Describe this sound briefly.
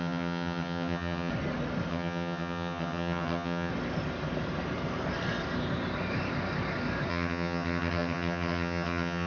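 Vehicle engines idling steadily, a continuous hum.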